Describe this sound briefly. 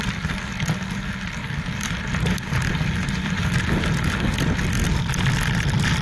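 29er mountain bike rolling over a rocky dirt trail: steady tyre noise with constant small clicks, knocks and rattles from the bike jolting over stones.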